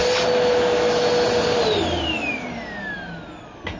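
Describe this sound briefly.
Upright bagless vacuum cleaner running steadily with a hum and a faint high whine, crackling as it sucks up confetti and glitter through its crevice tool.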